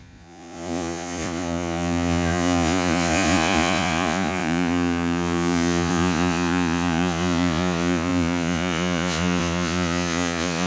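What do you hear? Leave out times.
Two quick clicks.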